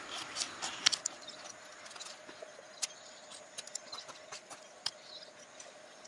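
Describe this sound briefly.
The squared edge of a metal spoon scraped again and again down a ferrocerium fire-starter rod to throw sparks onto tissue tinder.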